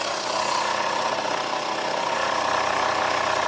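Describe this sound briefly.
Wilesco toy steam engine running steadily: the single cylinder gives a fast, even chuffing with a hiss of steam as the flywheel spins.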